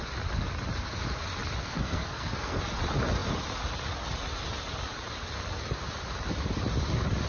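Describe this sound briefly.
A vehicle driving through deep floodwater on a street.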